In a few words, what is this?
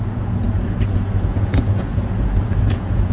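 hum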